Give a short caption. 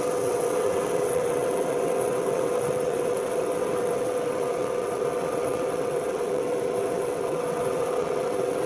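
An ELECNC1535ATC CNC router's spindle running steadily at high speed while the bit works the sheet, giving a constant mid-pitched tone over machine noise.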